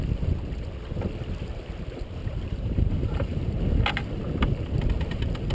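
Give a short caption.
Steady wind buffeting the microphone and water rushing past the hull of a C&C 34/36 sailboat under sail.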